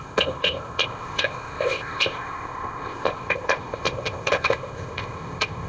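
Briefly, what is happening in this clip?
A cooking utensil clinking and scraping against a metal pan over a wood fire.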